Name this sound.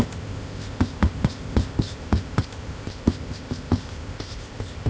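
hands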